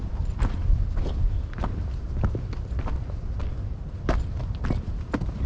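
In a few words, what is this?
footsteps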